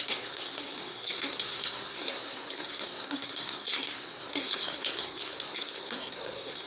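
Green chillies deep-frying in hot oil in a steel kadhai: a steady sizzle with light crackling and a few sharp pops, the loudest about four seconds in, while a steel ladle stirs them. The crackling is light because the chillies are nearly crisp; once it stops, they are done.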